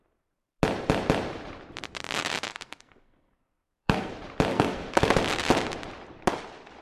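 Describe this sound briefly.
Aerial fireworks bursting, with many sharp bangs and crackles in quick succession. They come in three stretches that each start abruptly, split by two short silences.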